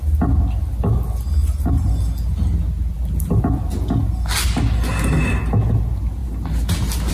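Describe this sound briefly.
Rustling of juniper foliage and small clicks and knocks as the bonsai's branches are bent and positioned by hand, over a steady low hum.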